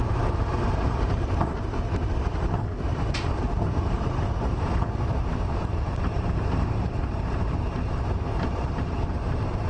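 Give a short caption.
Yak-50's nine-cylinder Vedeneyev M-14P radial engine running at low power, heard inside the cockpit with wind noise, during the rollout on the runway; the sound slowly fades as the aircraft slows.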